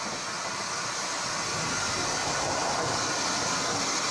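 Beyer Peacock 0-6-0T narrow-gauge steam locomotive drawing near out of sight, a steady hissing train noise that grows louder throughout.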